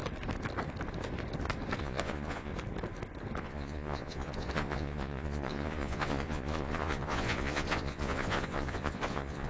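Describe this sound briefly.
Wind buffeting the microphone of a bike-mounted action camera at riding speed, with dense irregular clicking and rattling from the bike and mount over the road surface.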